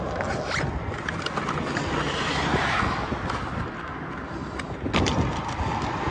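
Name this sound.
road traffic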